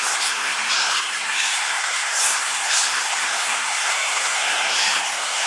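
A large fountain's water jets falling back into the basin, with water pouring over the basin rim: a steady hiss of splashing water.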